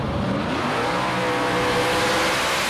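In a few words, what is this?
race car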